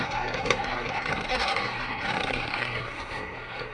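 Ball rolling and rattling in a spinning double-zero roulette wheel, with one sharp click a little under a second in.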